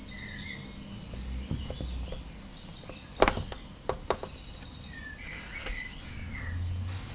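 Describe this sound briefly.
Small birds chirping and twittering in repeated short phrases, over a steady low hum.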